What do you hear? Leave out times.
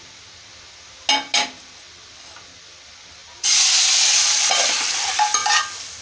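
A metal spoon clinks against a steel pan a few times.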